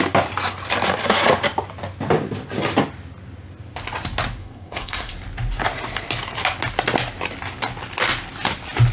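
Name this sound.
card packs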